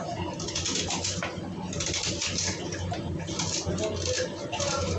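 A small knife cutting an onion held in the hand, in several short bursts of quick, light clicks and scrapes.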